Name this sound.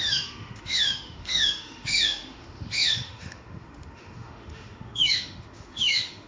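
bird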